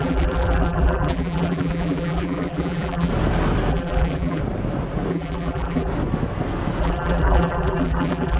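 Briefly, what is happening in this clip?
WWII jeep's four-cylinder engine running as it drives along, the engine note swelling and easing several times, with heavy wind buffeting the microphone in the open vehicle.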